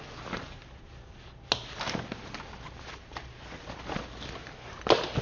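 Handling noise of nylon fabric and webbing: a paramotor float pack being lifted and moved against the harness, with rustling, light knocks and clicks. There is a sharp tap just under two seconds in, and the loudest clatter comes near the end.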